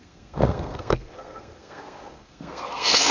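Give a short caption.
Close-miked eating of thick, saucy Chapagetti black-bean instant noodles.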